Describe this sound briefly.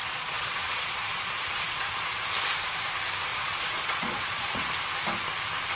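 Hot pan of diced peppers and aromatics sizzling steadily as raw whole shrimp are laid into it one by one.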